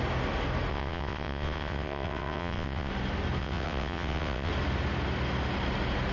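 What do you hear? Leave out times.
Diesel engines of semi-tractor trucks running as they drive slowly past, a steady low rumble.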